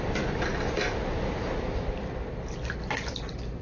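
A few light, separate clinks of kitchenware as a metal bowl of salad dressing is handled and tipped over a glass mixing bowl, the loudest knock coming right at the end.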